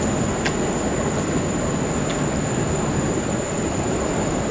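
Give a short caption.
Shallow river flowing over stones, a steady rush of water, with a constant high insect buzz above it. A few short clicks and a brief scrape break in.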